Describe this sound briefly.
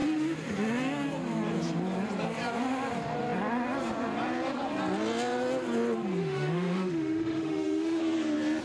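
Several autocross buggies racing on a dirt track: their engines rev hard, the notes of more than one engine overlapping and repeatedly climbing and dropping in pitch as they accelerate and back off around the circuit.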